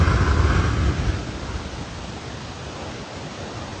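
One audible breath out, about a second and a half long, blowing across a close microphone with a low rumble and a soft hiss.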